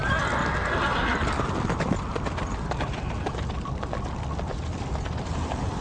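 Horse's hooves clip-clopping at a walk, with a horse neighing from about half a second to one and a half seconds in.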